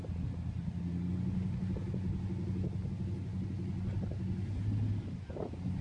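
Pickup truck engine running steadily at low speed, a low even hum, as the truck creeps forward.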